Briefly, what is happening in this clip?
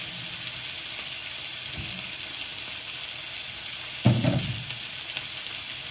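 Potatoes frying in a pan, a steady sizzle, with a few knocks and clunks of groceries being put into a fridge.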